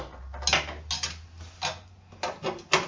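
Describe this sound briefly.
Irregular metallic clicks and clinks of a small hand tool and fasteners being worked at the riving knife and blade guard mount down in a table saw's blade opening, as the knife is adjusted and tightened.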